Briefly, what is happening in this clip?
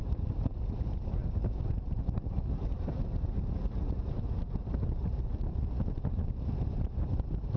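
Steady low rumble of wind buffeting the microphone of a hood-mounted GoPro on a Jeep Wrangler driving along a paved road.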